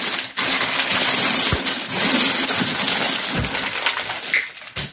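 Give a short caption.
Clear cellophane wrapping around a chocolate Easter basket crinkling and rustling as it is handled.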